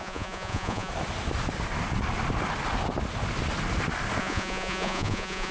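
Dog sled gliding over snow: the runners hiss steadily under wind noise on the microphone, with irregular light knocks and creaks from the sled as it moves.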